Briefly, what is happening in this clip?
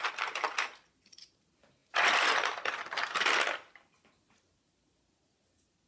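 Loose plastic Playstix building pieces clattering and clicking against one another as a hand rummages through them in their box, in two spells of rapid clicks.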